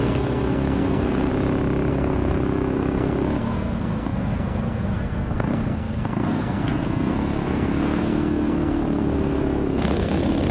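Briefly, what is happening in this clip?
Small single-cylinder mini bike engines running hard on a trail lap, their pitch rising and falling as the throttle is opened and closed, with wind and rumble on an onboard camera microphone.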